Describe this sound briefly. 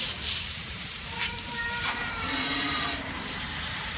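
Garden hose spraying water onto a window-type air conditioner's condenser to flush dirt from it.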